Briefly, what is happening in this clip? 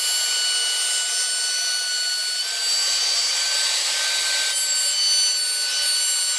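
CNC router spindle, a router motor spinning a 1/2" straight carbide bit at about 20,000 rpm, with a steady high whine while it cuts an arch into a wooden rail.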